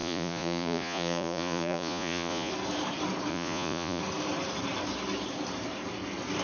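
Water from a shower hose pouring steadily into a plastic basin as it fills.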